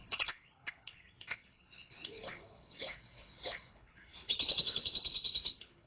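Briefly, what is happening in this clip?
Birds calling.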